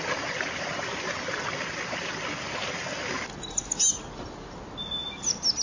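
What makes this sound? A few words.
stream, bird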